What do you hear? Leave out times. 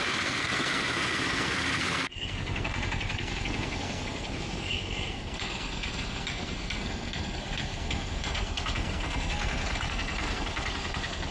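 Auto-rickshaw engines running as the three-wheelers wade through floodwater, with water splashing at the wheels.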